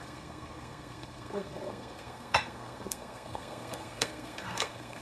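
Whiskey and chopped onions simmering and sizzling in a skillet, a steady hiss broken by a few sharp clicks in the second half.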